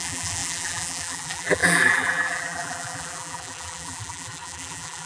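A short spray of leak-detector solution about one and a half seconds in, onto the gas valve's pipe fittings, over a steady hiss.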